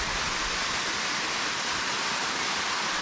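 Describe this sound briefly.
Steady rushing hiss of water spilling down a concrete dam wall into a pool.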